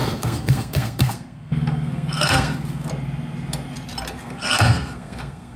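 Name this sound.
handling noise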